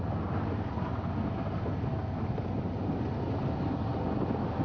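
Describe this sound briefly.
A steady, low engine drone with a few faint steady tones above it, running evenly throughout.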